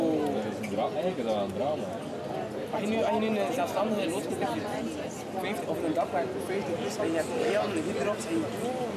Maastricht, Pays-Bas - Main square of Maastricht
On the main square of Maastricht, people drinking coffee, tea and beer on the bar terraces.